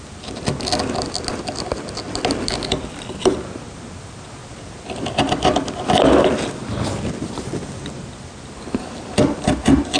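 Bench chisel pushed by hand into the hardwood wall of a through mortise, paring down along knife lines: bursts of short scraping, shaving strokes as the edge cuts wood fibres. A sharper crack about five and a half seconds in is the loudest moment.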